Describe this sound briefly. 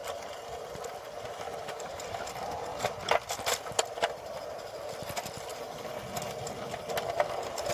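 Garden-railway train of a small live-steam Roundhouse George locomotive and wagons running on SM32 track, heard from on board a wagon: a steady rattling rumble of wheels on rail, with sharp clicks now and then as wheels cross rail joints.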